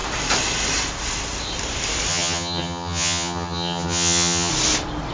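A Land Rover Discovery door glass being worked into its steel glazing channel, which is lined with bicycle inner-tube rubber: a series of soft hissing rubs and scrapes, the longest about four seconds in.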